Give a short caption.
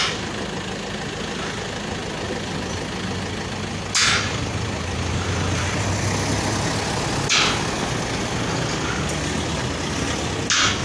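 Steady outdoor background with the low hum of a vehicle engine idling.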